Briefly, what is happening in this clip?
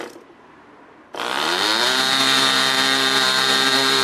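Enya 30SS two-stroke glow model engine.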